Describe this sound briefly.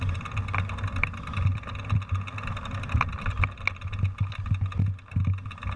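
A mountain bike rolling over a rough dirt trail, heard through a handlebar-mounted camera: a steady low rumble with frequent irregular rattles and knocks as the bike jolts over ruts and stones.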